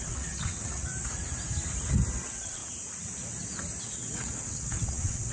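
Steady high-pitched insect drone, with a single low thump about one and a half seconds in.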